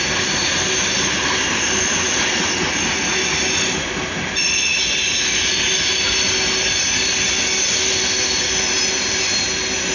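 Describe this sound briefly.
Loaded coal train's hopper cars rolling steadily past, with a continuous rumble of wheels on rail and high-pitched wheel squeal coming and going.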